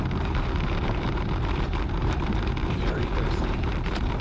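Wind rushing over the camera microphone while riding a CAADX gravel bike, a steady noise with the tyres rolling over cracked, broken pavement and many small rattles and clicks from the bike.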